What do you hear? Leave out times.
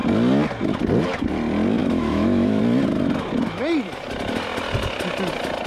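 Dirt bike engine running at low revs, its pitch wavering up and down as the throttle is worked over slow, technical trail.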